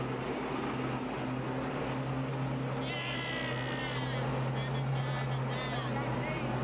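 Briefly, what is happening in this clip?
Ride-on lawn mower engine running close by, a loud, steady drone that holds one pitch throughout.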